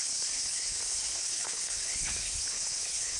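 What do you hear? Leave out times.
Loud, steady chorus of insects, a dense high-pitched buzz that does not let up, with faint bird chirps through it.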